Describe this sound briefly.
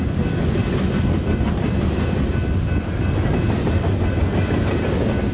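Freight train rolling past close by: the steady, loud rumble and rattle of the cars' wheels on the rails.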